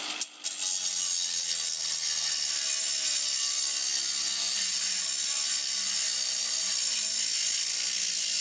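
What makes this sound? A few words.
angle grinder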